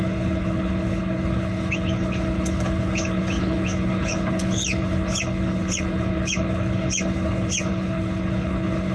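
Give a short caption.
Silkie chick peeping from inside its pipped egg during hatching.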